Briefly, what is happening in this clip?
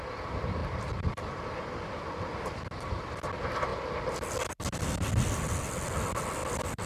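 Wind rushing over the microphone and road noise during a bicycle ride.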